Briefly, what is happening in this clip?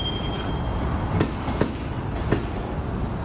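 Freight cars of a slow-moving Union Pacific train rolling past: a steady rumble of wheels on rail.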